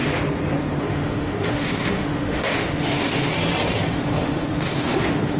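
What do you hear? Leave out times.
Stick (MMA) welding arc crackling and hissing in short bursts, about a dozen spread unevenly, as tack welds are struck on a steel frame with an MMA-200 inverter welder set at about 165 A. A steady low hum runs underneath.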